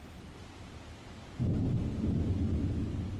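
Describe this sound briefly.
Thunderstorm.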